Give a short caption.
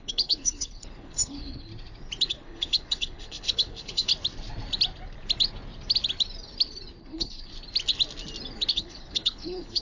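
European goldfinch singing: a fast, unbroken run of short high chirps and twittering trills.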